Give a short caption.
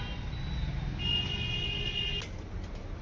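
Long metal ladle scraping and clanking against a large iron wok as baati are turned through ash and embers.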